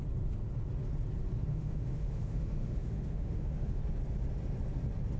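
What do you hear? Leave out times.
Steady low rumble of a car driving on an asphalt road, heard from inside the cabin: engine and tyre noise.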